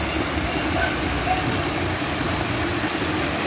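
Steady outdoor background noise: an even low rumble with a few faint, short chirps in the middle.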